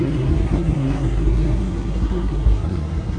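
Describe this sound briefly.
A motor vehicle running close by.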